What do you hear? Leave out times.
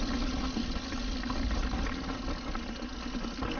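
Downhill mountain bike descending a rocky dirt trail.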